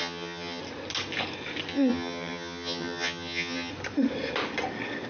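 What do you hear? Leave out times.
Close-miked biting and chewing of crispy fried chicken wings, with sharp crunching clicks and wet mouth sounds throughout.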